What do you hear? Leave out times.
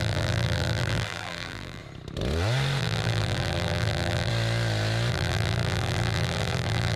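Chainsaw running at low speed.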